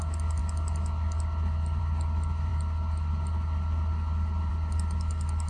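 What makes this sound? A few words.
electrical hum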